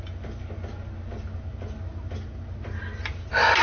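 A woman's sharp, breathy gasp near the end, over a quiet room with a steady low hum.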